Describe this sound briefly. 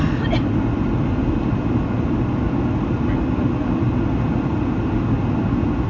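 Steady engine and air noise inside the cabin of a Boeing 757-200 on approach, from its Pratt & Whitney PW2037 turbofans, with a few faint steady tones above the low rush.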